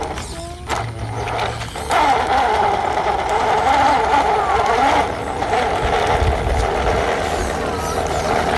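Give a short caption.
Electric motor and gears of a ZP 1001 RC crawler whining as it drives through muddy puddles, with water splashing around the wheels.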